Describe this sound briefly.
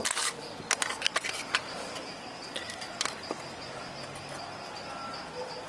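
Scattered light clicks and taps of small metal parts being handled and soldered on an aluminium sheet: wire-wound resistor leads, solder wire and the soldering iron tip.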